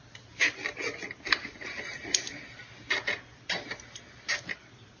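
Irregular light clicks and knocks, about a dozen over five seconds, of things being handled on a bathroom sink counter.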